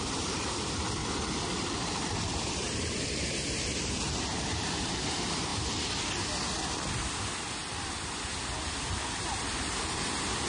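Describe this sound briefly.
Water gushing through the open sluices of a canal lock gate and spilling into the lock chamber as it fills: a steady rush of falling water.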